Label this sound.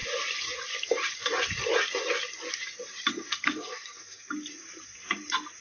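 cooking pot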